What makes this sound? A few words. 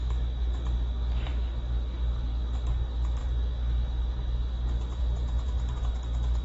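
clicking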